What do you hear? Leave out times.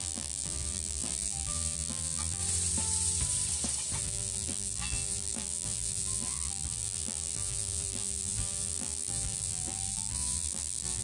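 Diced onions sizzling steadily in hot oil in a non-stick frying pan, stirred and pushed around with a plastic spatula.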